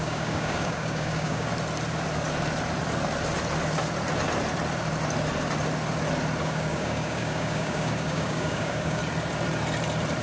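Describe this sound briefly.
Deutz-Fahr Agrolux 80 tractor's diesel engine running steadily under load as it drives a Shaktiman Tusker rotavator mulching banana stalks.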